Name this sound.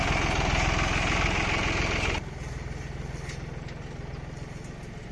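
tractor engine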